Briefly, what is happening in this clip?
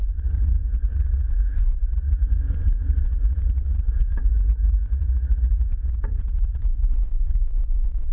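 Jeep engine running steadily at low speed as the Jeep crawls over a rocky trail: a continuous low rumble with scattered sharp knocks and clicks.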